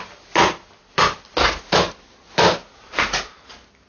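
A footbag kicked repeatedly with the inside of the shoe, switching between right and left feet, giving a series of about six short, dull thuds spread over three seconds.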